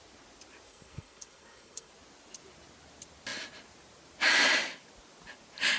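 A woman breathing close to the microphone: a faint breath about three and a half seconds in, then a long deep sigh a second later, and a shorter breath near the end. A brief low rumble on the microphone at the very start.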